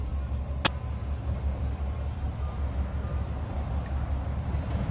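Insects chirring steadily at a high pitch over a low, steady rumble, with one sharp click about half a second in.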